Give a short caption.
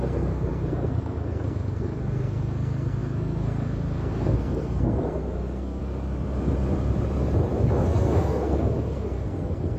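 A vehicle's engine running steadily while driving.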